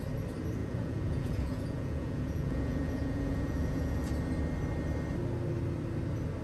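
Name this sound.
bus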